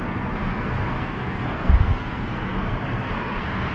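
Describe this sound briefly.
Outdoor town ambience.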